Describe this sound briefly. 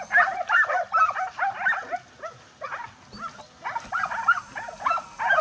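Hunting dogs on a wild boar hunt barking rapidly and without letup, short barks tumbling over one another.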